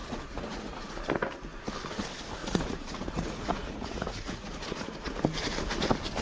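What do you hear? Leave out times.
Mountain bike riding down a rough trail: steady tyre and wind noise with frequent knocks and rattles from the bike.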